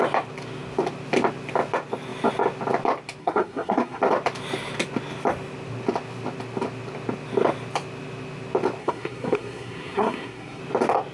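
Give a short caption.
A husky gnawing at the tightly screwed-on cap of a plastic soda bottle, trying to twist it off. Its teeth make irregular clicks, crackles and scrapes on the plastic, over a faint steady hum.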